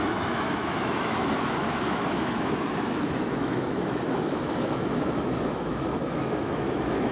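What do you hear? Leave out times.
Freight train of covered hoppers and tank cars rolling past: a steady rumble and clatter of steel wheels on the rails.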